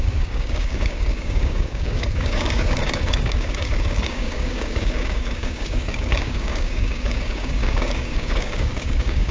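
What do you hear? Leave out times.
YT Jeffsy carbon mountain bike descending dry, rocky dirt singletrack: tyres rumbling over dirt and stones and the bike rattling and clicking over the bumps, with wind buffeting the microphone.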